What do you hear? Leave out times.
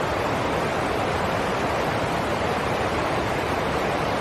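Shallow rocky stream rushing over a small cascade and rapids: a steady, even rush of water.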